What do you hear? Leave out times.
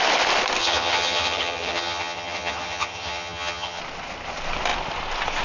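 Dry palmetto fronds and brush rustling and crackling as someone pushes through them on foot.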